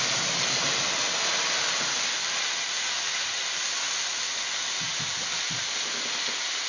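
Hot steak branding iron held pressed onto a cooked steak, hissing steadily as the meat's juices boil off against the hot metal, fading slightly as the iron cools.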